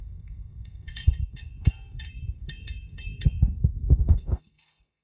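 Cat eating wet food from a stainless steel bowl up close, chewing and lapping with low rhythmic thumps. From about a second in there are sharp clinks, which fit the metal tags on its collar knocking against the bowl. It all cuts off suddenly about four and a half seconds in.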